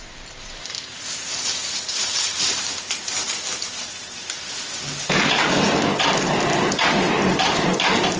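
Charcoal forge fire crackling and hissing around a clay-coated block of tamahagane steel. A little over five seconds in, it abruptly turns louder and fuller, with sharp crackles as the flames flare and throw sparks.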